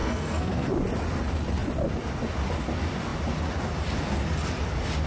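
Container wagons of a freight train rolling past close by, a steady rumble with a few knocks of the wheels, loudest in the first two seconds and then easing. A thin, very high squeal rides over it and fades out about four seconds in.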